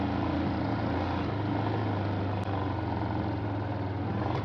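Single-cylinder 250 cc motorcycle engine running at a steady speed on a dirt road, a constant hum with no change in pitch.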